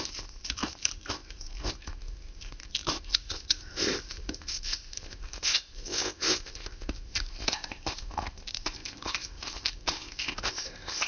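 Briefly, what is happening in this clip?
Close-miked crackling and crunching of a large whole prawn as its shell is pulled apart by hand and the meat is chewed, a dense run of crisp clicks with no pause.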